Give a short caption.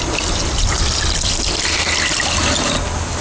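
Hooked golden crucian carp splashing and trickling at the water's surface as it is drawn through the shallows to the bank.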